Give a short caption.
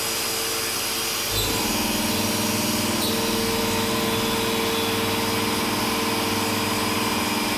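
1995 Haas VF-3 CNC vertical mill's end mill cutting an aluminium soft-jaw block, a steady machining whine over a hiss.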